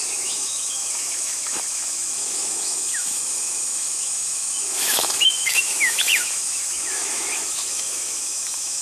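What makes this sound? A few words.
birds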